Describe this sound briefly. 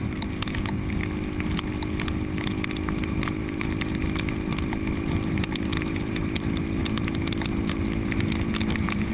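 Supermoto motorcycle engine running at a steady highway cruise, its pitch holding almost constant, mixed with wind rush and rain spattering on the camera.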